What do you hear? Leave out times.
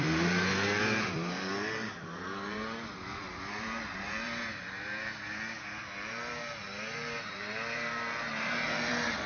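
A Phazer snowmobile's engine revs up and down repeatedly as the sled is ridden through deep snow.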